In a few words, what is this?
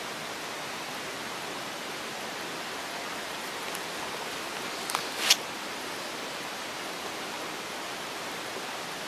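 room tone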